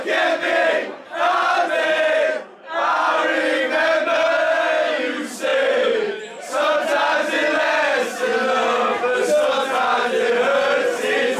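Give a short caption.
A group of men loudly singing a chant together in unison, line after line, with brief pauses between the lines.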